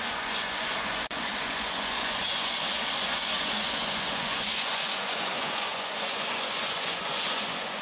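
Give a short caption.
Steady running noise of a train.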